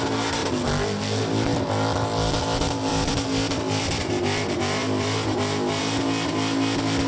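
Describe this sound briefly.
Supercharged LS1 V8 in a burnout, held at high revs, its pitch rising and falling, over the rush of the spinning rear tyres.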